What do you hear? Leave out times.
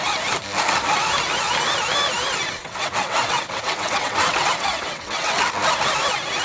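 Electric drill turning a metal hand meat grinder at slow speed, grinding garlic cloves: the drill motor whines and the grinder grinds continuously.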